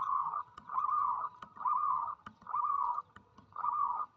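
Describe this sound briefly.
Zebra dove (perkutut) calling vigorously.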